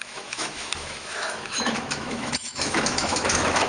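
Elevator car doors sliding open at a landing, a rising rush of noise with scattered clicks and knocks starting about a second in.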